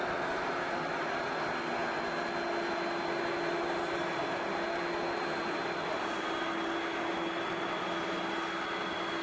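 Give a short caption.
Corded circular saw running steadily through a long cut in a plywood panel, its motor whine holding one pitch over the noise of the blade in the wood.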